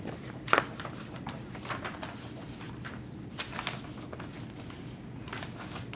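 Sheets of paper rustling as a handheld document's pages are lifted and turned, in several short rustles, the loudest about a second in, over a low steady room hum.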